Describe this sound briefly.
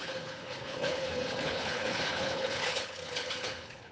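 Mechanic's tools working on a car.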